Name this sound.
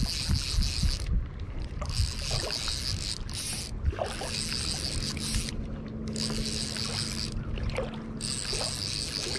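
fishing reel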